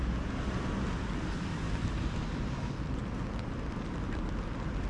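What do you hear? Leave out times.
Rainy city street ambience: road traffic with tyres hissing on wet tarmac, and wind on the microphone adding a low rumble that swells several times.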